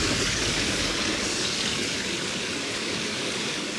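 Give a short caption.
Small forest stream running over little cascades: a steady rushing of water that grows gradually quieter.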